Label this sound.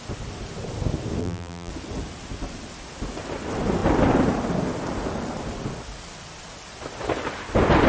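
thunderstorm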